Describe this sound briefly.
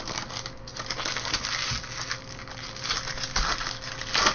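Foil wrapper of a Topps Chrome trading-card pack crinkling and tearing as it is ripped open by hand, in irregular crackles all the way through.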